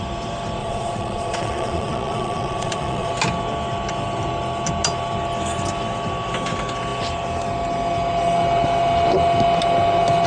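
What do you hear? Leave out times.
3D printer running.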